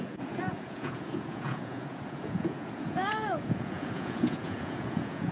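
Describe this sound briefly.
Open-sea ambience heard from a boat: a steady wash of waves and wind.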